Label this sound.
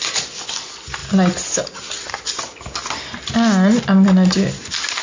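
paper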